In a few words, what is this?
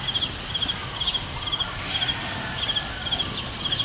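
insect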